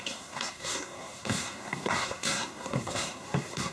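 Fingertips rubbing block margarine into a flour mix in a plastic mixing bowl: soft, irregular rustles and crumbly squeezes as the fat is worked in towards fine breadcrumbs.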